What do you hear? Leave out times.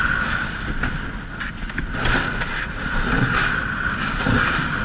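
Ice canoe moving on the river: wind on the microphone and water noise with scattered knocks, over a steady high-pitched hum.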